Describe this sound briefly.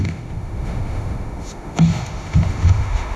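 An axe chopping into a log while bucking it.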